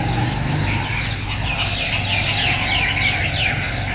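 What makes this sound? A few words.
bird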